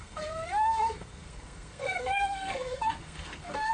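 Miniature dachshund whining in long, drawn-out cries: the first rises in pitch about half a second in, a second, longer one is held at about two seconds, then two short ones follow near the end.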